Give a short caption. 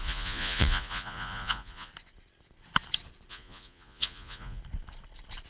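Nylon fabric of a pop-up ice-fishing shelter rustling while it is handled.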